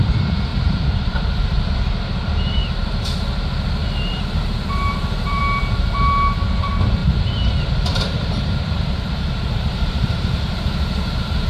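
Diesel engines of heavy track maintenance equipment running with a steady low rumble. A vehicle backup alarm gives about four beeps a little before halfway, and there are two sharp knocks.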